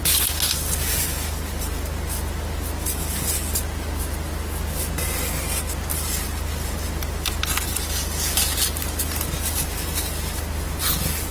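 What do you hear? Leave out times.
A 2000-ruble paper banknote being folded and creased by hand: on-and-off papery rustling and fingertips scraping along the folds, with a few sharp crackles of the note, over a faint low hum.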